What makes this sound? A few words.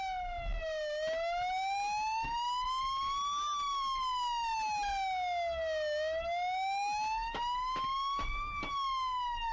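police siren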